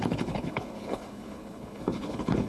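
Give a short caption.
Small plastic rolling pin rubbed and pressed over thin gum paste on a JEM scroll cutter, cutting the paste against the cutter's edges: irregular light knocks and scrapes in two spells.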